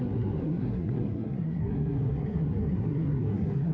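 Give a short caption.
Airbus A320 cabin noise on descent, heard from a window seat over the wing: a steady, loud rumble of jet engines and rushing airflow with flaps extended.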